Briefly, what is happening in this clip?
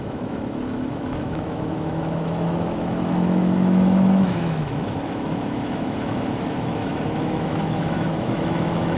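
Toyota MR2 Turbo's turbocharged four-cylinder engine heard from inside the cabin while driven on track, revving up and dropping back repeatedly through the gears.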